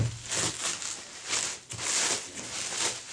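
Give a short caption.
Clear plastic wrap crinkling and rustling in irregular bursts as it is pulled and peeled off a cardboard box.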